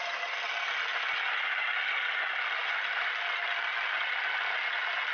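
Electric drill boring into a plastered masonry wall, running steadily under load without a break.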